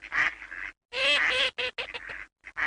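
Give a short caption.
A flock of Eurasian teal calling: many short calls in quick succession, overlapping into dense choruses several times.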